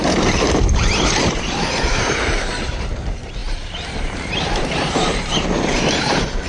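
Electric RC monster truck's brushless motor whining, rising and falling in pitch as it is throttled up and eased off on dirt, over low wind rumble on the microphone.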